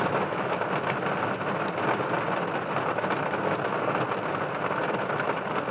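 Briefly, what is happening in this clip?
Steady rain falling during a thunderstorm, an even hiss with a dense patter of individual drops.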